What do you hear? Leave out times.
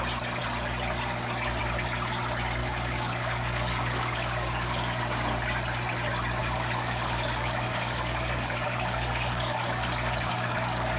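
Aquarium water circulation.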